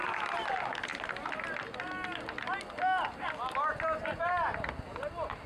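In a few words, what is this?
crowd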